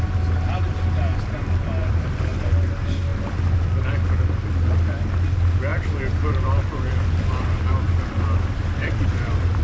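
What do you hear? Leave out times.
A motorboat's engine running steadily under way, a constant low drone, with wind buffeting the microphone.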